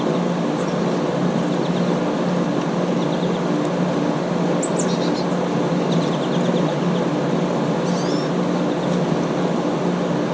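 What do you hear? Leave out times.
Steady low hum of an outdoor air-conditioning condenser unit running.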